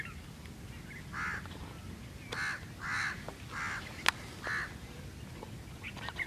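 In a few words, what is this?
bird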